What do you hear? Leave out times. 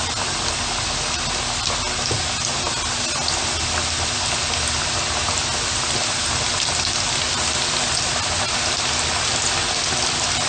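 Breaded chicken strips deep-frying in hot oil: a steady bubbling sizzle with scattered crackles, growing louder as more strips are added to the oil.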